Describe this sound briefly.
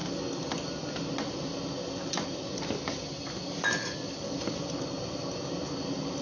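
Metal spoon clinking and scraping against a stainless steel tray as cooked fish flesh is picked off the bones.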